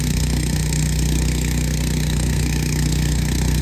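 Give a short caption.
A small engine running steadily at an even speed.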